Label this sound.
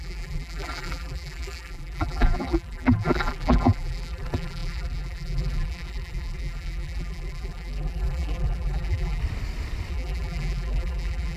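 sailboat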